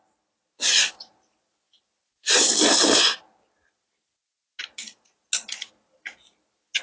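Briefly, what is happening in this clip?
Close-miked eating sounds.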